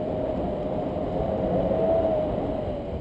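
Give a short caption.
Wind rushing and buffeting over an action camera's microphone in flight under a paraglider, with a wavering whistle-like tone running through it.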